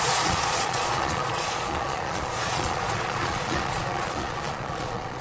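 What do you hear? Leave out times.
Milk sizzling as it hits hot melted butter and sugar in a stainless steel pan.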